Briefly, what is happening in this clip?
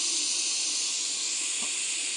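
Hot air rework station blowing a steady hiss over the circuit board as the replacement Xbox Series X power connector's solder joints are reflowed with fresh flux.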